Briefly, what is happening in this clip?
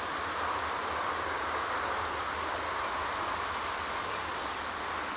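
Steady outdoor background noise: a constant hiss over a low rumble, with no bell or train.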